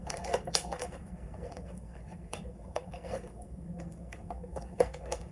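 Light, scattered plastic clicks and taps as a glow stick is worked around the rim of a plastic cup.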